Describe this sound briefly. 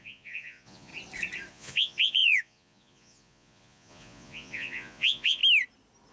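Red-whiskered bulbul calling.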